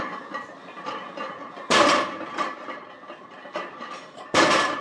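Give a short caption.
Barbell loaded with about 470 lb of iron plates being deadlifted for two reps: the plates clank against the bar and rubber floor in three sharp metallic strikes.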